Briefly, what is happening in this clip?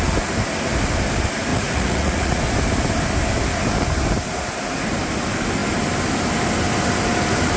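Loud, steady rushing of water and car-wash machinery while a garden hose flushes water through a tire-shine applicator's manifold lines and out of its nozzles.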